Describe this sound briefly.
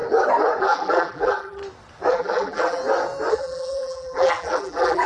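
Dogs barking, yipping and howling together in a dense, overlapping chorus.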